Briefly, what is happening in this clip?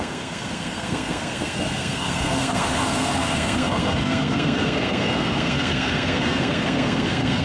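Thameslink electric multiple-unit train approaching and running past along the platform.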